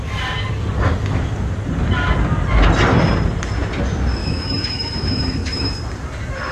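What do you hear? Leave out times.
Passenger train pulling slowly out of a station, heard from aboard.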